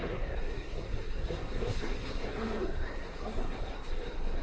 華王飯店, Kaoshiung City - in the Hotel
In the hotel lobby